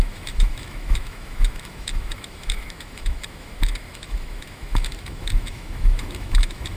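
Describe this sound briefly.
Footsteps of a person walking through knee-high pasture grass.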